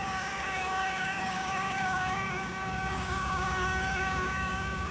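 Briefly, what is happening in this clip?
Stucco-spraying rig running steadily while cement stucco is sprayed onto a wall: a constant machine drone with a high, even whine over a hiss of air and spray.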